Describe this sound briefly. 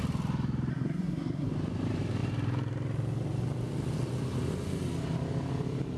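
A procession of motorcycles riding past one after another, engines running. Their pitch rises and falls as each bike approaches and goes by, several overlapping at once.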